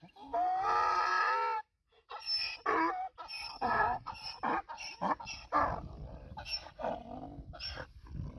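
Donkey braying: one long drawn-out note that cuts off about one and a half seconds in, then a run of short hee-haw calls, about two a second.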